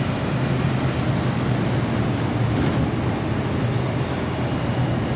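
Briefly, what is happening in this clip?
Steady road traffic.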